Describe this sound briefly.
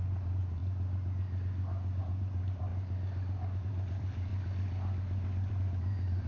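Barge's diesel engine running with a steady low drone while it manoeuvres to turn round.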